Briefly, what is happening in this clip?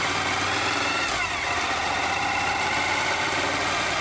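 Suzuki V-Strom DL1000's V-twin engine pulling on the move. Its pitch rises steadily as the bike gathers speed and drops sharply at each gear change, a few times over.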